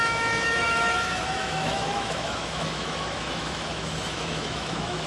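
A held horn note, steady in pitch, sounding at the start and cutting off about one and a half seconds in, over constant street and crowd noise. A steady low hum, like an engine running, carries on after it.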